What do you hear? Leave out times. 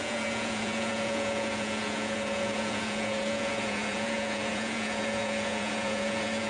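BioloMix 2200 W blender motor running at speed through a thick mixture with a steady whine.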